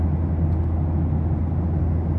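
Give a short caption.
Steady airliner cabin noise in flight: the low drone of the engines and rushing air.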